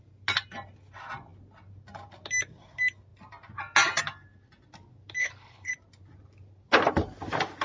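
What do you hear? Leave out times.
A handheld inkjet marker and a metal guide plate being handled.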